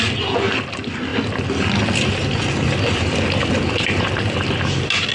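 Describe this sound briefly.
Black chickpeas in onion-tomato masala bubbling in an open pressure cooker while a metal spoon stirs them.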